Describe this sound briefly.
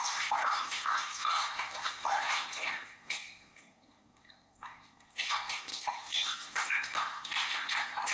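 Water being splashed and swished by hand in a container, in irregular clusters of small splashes and trickles with a few short pauses.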